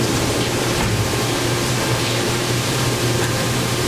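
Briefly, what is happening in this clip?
Daewoo Puma 2000SY CNC turning center running with its door closed.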